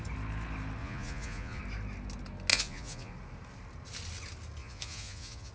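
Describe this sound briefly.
Hand pruning shears snipping beech twigs.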